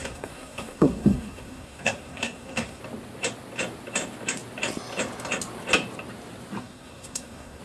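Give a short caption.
Lug wrench working the lug nuts of a steel spare wheel.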